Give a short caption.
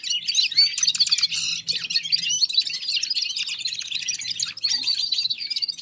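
Caged red-fronted serins singing together: a continuous run of fast, high, jingling twitters.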